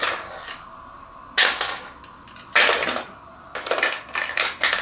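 Hard plastic toys clacking: two loud, sharp knocks a little over a second apart, then a quick run of smaller clicks and clatter.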